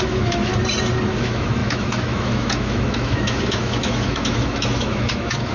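Metal spatulas scraping and tapping on a cold iron plate as ice cream is spread into a flat sheet, giving scattered sharp clicks over a steady low hum.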